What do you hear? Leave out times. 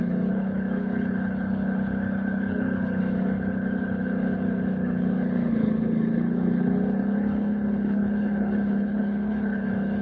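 Can-Am Outlander ATV engine running at a steady trail-riding pace.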